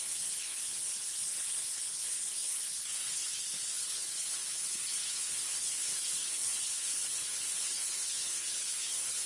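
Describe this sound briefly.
Plasma cutting torch on a Bug-O Cypress circle cutter cutting through flat steel sheet.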